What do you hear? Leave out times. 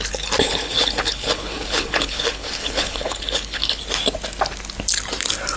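Close-miked chewing of a mouthful of corn: a dense, irregular run of short mouth clicks and crunches.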